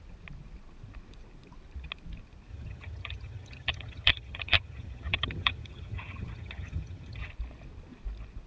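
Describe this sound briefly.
Underwater sound picked up by a GoPro inside its waterproof housing: a muffled, irregular low rumbling and thumping of moving water, with scattered sharp clicks.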